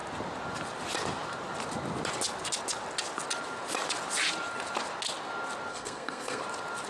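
Tennis rally on a hard court: a series of sharp pops from racket strings striking the ball and the ball bouncing, the loudest about a second in, near the middle and about six seconds in.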